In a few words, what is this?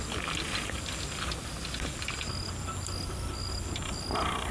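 insect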